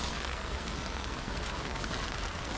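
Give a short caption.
Steady rain on a city street, a continuous hiss with scattered faint drip ticks, over a low rumble of traffic.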